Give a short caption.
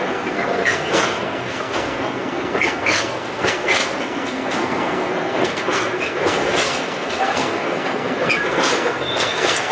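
Intermodal freight train of pocket wagons carrying semi-trailers rolling past: a steady rumble of wheels on rail, with irregular clatter and clicks as the wagons pass.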